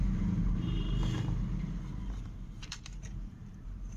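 A plastic TV remote's casing and circuit board being handled: a low rumble that fades over the first two seconds, then a few sharp plastic clicks about three seconds in, one louder than the rest.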